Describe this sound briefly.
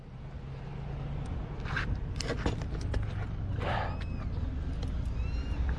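Motorcycle engine running at a low, steady note, heard from the rider's seat.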